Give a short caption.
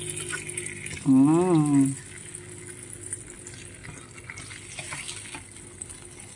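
Thin slices of Serrano ham sizzling in oil in a nonstick frying pan while a spatula turns them over.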